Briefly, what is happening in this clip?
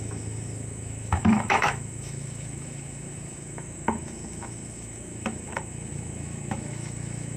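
Plastic paint buckets being handled: scattered clicks and knocks.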